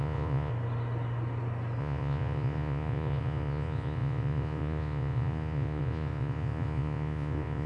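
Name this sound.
engine drone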